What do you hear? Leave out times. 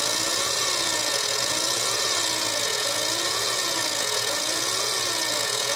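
Laser engraving machine at work.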